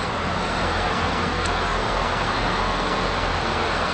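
Steady outdoor background noise: a low rumble with an even hiss, like distant traffic, and a few faint high ticks.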